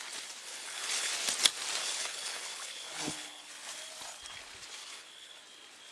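Leaves and branches rustling as someone pushes through dense undergrowth, with one sharp click about one and a half seconds in. Under it an insect chirps steadily in short, evenly repeated pulses.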